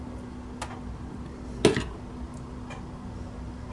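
A metal spoon tapping and scraping on tortilla chips in a foam tray while spreading sauce: a few sparse clicks, the loudest a little before two seconds in.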